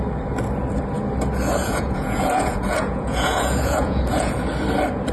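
Pencil lead of a drawing compass scratching across a bare wooden disc as circles are drawn, in a series of short scratchy strokes, loudest about two and a half seconds in.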